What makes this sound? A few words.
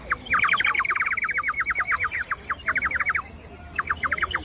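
bird whistle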